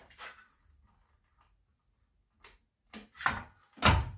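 A handheld circular saw's metal base plate knocking and clattering on a wooden board as it is handled and set in place, a few separate knocks with the loudest, deepest thump about four seconds in. The saw's motor is silent: it is not yet plugged in.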